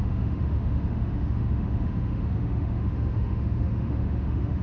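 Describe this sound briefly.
Car cabin interior at highway speed: a steady low rumble of tyre and engine noise while cruising, with no sudden events.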